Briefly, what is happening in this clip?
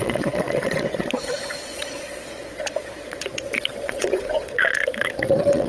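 Scuba diver breathing through a regulator underwater.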